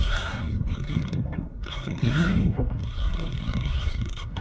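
A fishing reel whirring in about four short spells under the pull of a hooked fish, over wind and water rumble on the microphone.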